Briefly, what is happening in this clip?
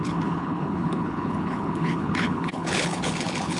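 Scattered light clicks and taps of chopsticks and a spoon against a bowl as egg and chopped ingredients are mixed, over steady background noise with a faint steady tone.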